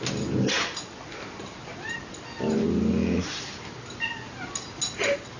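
A dog and a cat vocalizing at close quarters. There is a sharp, loud cry about half a second in, then a low growl lasting under a second about two and a half seconds in, and a few short high squeaks.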